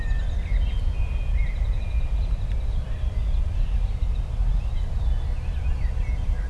Berlin, Buch, Mittelbruch / Torfstich - wetland, nature reserve
18:00 Berlin, Buch, Mittelbruch / Torfstich 1